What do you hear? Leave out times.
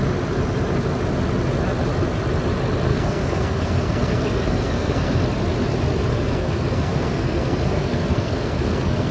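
GM 8.1-litre Vortec V8 idling steadily, heard close up in the open engine bay. It has just been restarted after the valve cover and plug wires were refitted, and the owner judges that it sounds good.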